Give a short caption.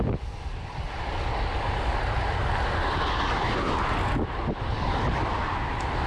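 Wind rushing over the microphone of a camera on a moving road bike: a loud, steady rush with low buffeting and a few brief knocks.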